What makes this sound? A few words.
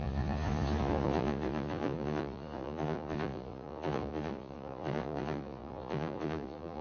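freight train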